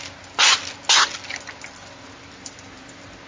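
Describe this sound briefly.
A trigger spray bottle squirting liquid onto a nylon rain jacket.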